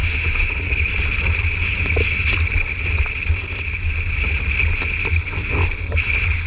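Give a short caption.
Wind buffeting a GoPro mounted on a windsurf boom, a loud, steady rumble with a steady high whistle over it, while the board runs through choppy water. A few sharp clicks are scattered through it.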